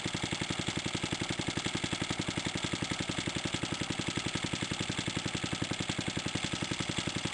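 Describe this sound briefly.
Vintage Suffolk stationary engine running steadily with an even, rapid beat, belt-driving a small single-cylinder air compressor that is pumping up a garden pressure sprayer.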